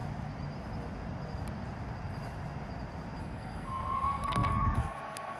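A distant high-pitched squeal starts about four seconds in and holds one pitch for about two seconds, over a steady low rumble. Those who heard it could not agree whether it was a car squealing or a person screaming.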